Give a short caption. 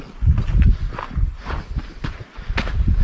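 Footsteps of a hiker on a dry dirt and gravel trail, landing at an uneven pace.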